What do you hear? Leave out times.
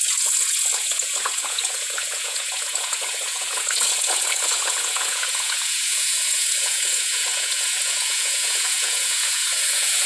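Rice-flour chekkalu discs deep-frying in hot oil in a kadai.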